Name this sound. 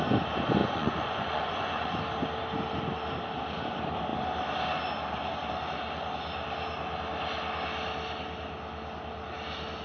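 diesel locomotive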